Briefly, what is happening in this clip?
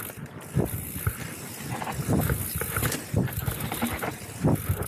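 Downhill mountain bike ridden fast over a dusty, bumpy dirt trail: the tyres run over loose dirt and the bike rattles, with several heavy knocks as it hits bumps.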